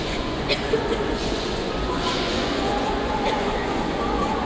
Madrid, Parque del Retiro, Crystal Palace - trailer instalation
(binaural) airy ambience of the Cristal palace. perplexed visitors looking at and discussing an art installation located in the middle of the hall.
30 November 2014, 15:17